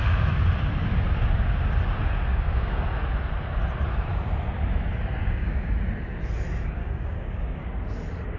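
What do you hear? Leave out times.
F-15E Strike Eagle's twin turbofan engines on the takeoff roll.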